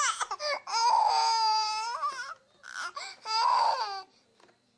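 A 7½-month-old baby crying in a tantrum: a few quick sobs, then a long wail of about a second and a half, then a shorter wail that stops about a second before the end.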